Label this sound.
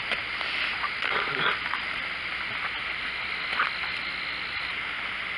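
footsteps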